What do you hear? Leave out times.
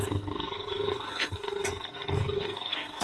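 A compressor used as a vacuum pump runs steadily with a regular pulsing hum, drawing vacuum on a bagged wing mould. Over it come knocks of heavy weight blocks being set down on the mould.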